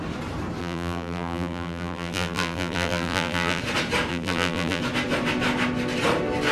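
A hand scrubs a gas stovetop around the burners with a scrub pad or cloth: a steady rub at first, then from about two and a half seconds in fast, rasping back-and-forth strokes that are louder.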